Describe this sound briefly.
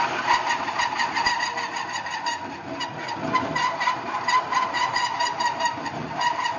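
Cordless drill driving a hole saw into a metal panel, the saw teeth grinding and chattering in the cut over the drill motor's whine.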